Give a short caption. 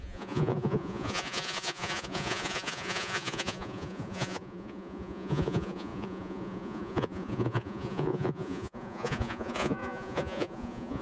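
Household items being handled and set down: rustling with many scattered clicks and knocks.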